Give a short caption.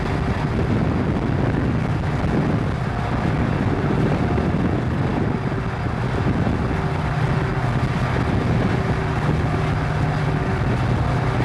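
Diesel locomotives of a freight train running at speed, a steady engine drone over rushing road and wind noise, heard from a vehicle pacing alongside.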